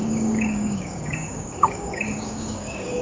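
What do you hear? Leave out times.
Insects giving a steady high-pitched drone.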